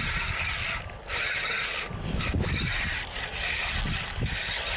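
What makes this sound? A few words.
fishing reel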